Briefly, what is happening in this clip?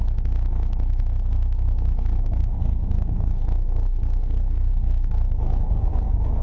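Datsun 620 pickup's swapped KA24DE four-cylinder engine, carbureted on a Weber 38 with hot cams, idling steadily while warming up after a cold start, heard from inside the cab.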